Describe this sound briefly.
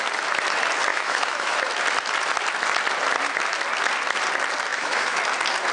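Audience applauding: a dense, even sound of many hands clapping, holding steady without a break.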